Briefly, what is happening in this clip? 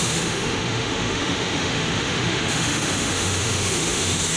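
Two-colour UV-drying screen printing machine with three servo motors running through its automatic print cycle.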